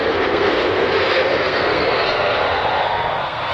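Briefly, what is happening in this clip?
Airliner engines passing by.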